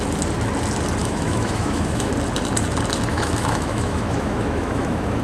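Hot water pouring in a steady stream from a kettle into a stainless-steel pot of yellow noodles.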